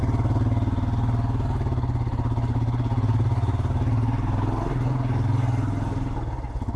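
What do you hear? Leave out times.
Motorcycle engine running steadily while the bike is ridden.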